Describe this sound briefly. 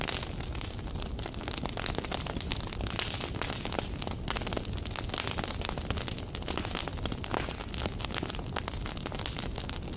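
Fire crackling: irregular snaps and pops over a steady low hiss.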